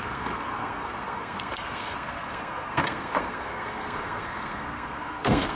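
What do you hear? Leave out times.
A few sharp clicks and knocks over a steady background hiss.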